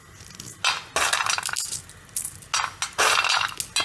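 Peanuts rattling and clinking against a steel plate as a hand stirs through them, in several short irregular bursts.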